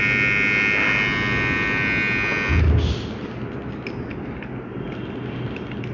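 Xiaomi Mi Beard Trimmer 1C running with a steady high-pitched buzz, switched off about two and a half seconds in with a short thump. After that, a few faint plastic clicks as the comb attachment is handled and fitted onto the trimmer.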